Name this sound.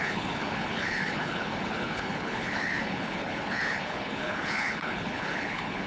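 bird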